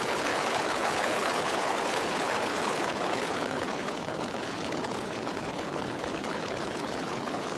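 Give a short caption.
Onboard sound of a Locost race car at speed on track, its Yamaha R1 inline-four motorcycle engine running under heavy wind noise on the camera microphone. The sound is loud and steady.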